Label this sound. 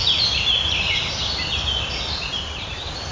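birds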